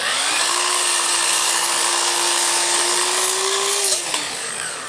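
Festool Kapex sliding compound miter saw switched on, its motor rising to speed and running at a steady pitch while the blade recuts a piece of crown molding. About four seconds in it is switched off and winds down, with a sharp click just after.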